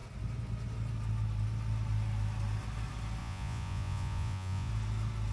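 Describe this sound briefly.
A 1957 Chevrolet Bel Air's 350 V8, fitted with headers and a dual exhaust with Flowmaster mufflers, running with a steady, deep exhaust note.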